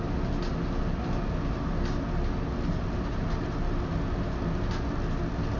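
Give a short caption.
Steady hum of the Echizen Railway MC6001 electric railcar's on-board equipment, heard inside the cab while it stands still at a station.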